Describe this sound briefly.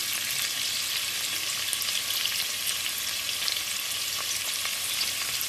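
Chopped red onions frying in oil in a pan, a steady sizzle.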